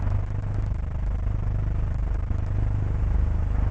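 Background noise of an old film soundtrack: a steady low hum with faint hiss and scattered crackle.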